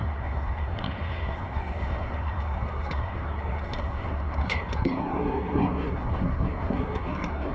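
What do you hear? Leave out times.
Bee smoker being loaded and lit: scattered clicks and knocks of handling the can and lighter over a steady low rumble.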